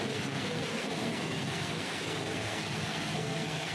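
Steady hiss of room noise with one light click just after the start, from a wooden ruler pressed against a whiteboard while a straight line is ruled with a marker.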